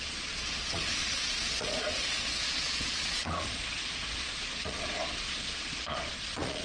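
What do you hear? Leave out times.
Shrimp sizzling steadily in a hot frying pan as a metal spoon stir-fries them.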